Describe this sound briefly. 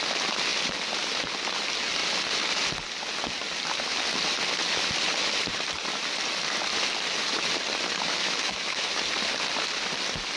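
Heavy rain falling steadily: a dense, loud patter of drops.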